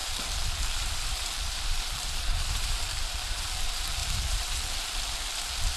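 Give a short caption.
Food sizzling and spitting in a pan on a Trangia alcohol stove: a steady dense hiss with fine crackles, over a low rumble.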